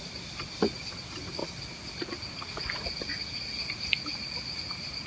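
Steady high-pitched chirring of crickets, with a few scattered faint clicks and knocks.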